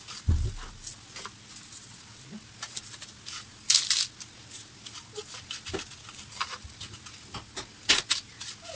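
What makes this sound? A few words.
salt and lemons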